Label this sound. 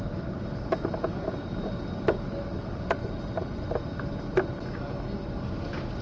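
background hum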